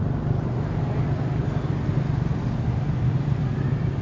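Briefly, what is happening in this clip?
Steady low rumble of outdoor background noise, like distant traffic.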